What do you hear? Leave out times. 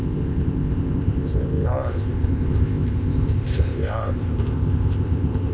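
Indoor range's electric target carrier running as it sends the paper target back downrange.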